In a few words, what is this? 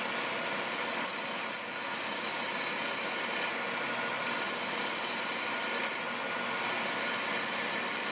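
wood lathe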